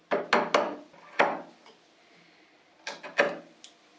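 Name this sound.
chisel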